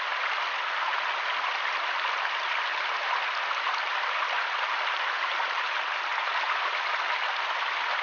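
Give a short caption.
Small rocky forest stream running over stones and low cascades: a steady rush of splashing water.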